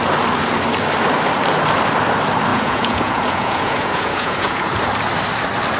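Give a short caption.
Steady rushing noise of steam venting from mudpots and hot springs, with wind on the microphone and a few faint clicks.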